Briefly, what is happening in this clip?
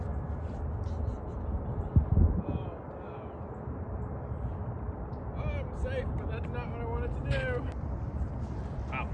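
Steady low outdoor rumble.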